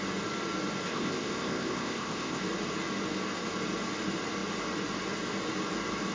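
Heatline wall-mounted gas boiler's flue extractor fan spinning up at start-up and then running with a steady whir, doing the pre-purge of the combustion chamber.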